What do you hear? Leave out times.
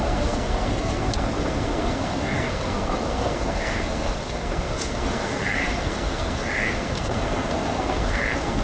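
Waterside birds calling.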